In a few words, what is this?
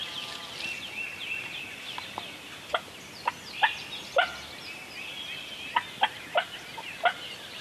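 turkey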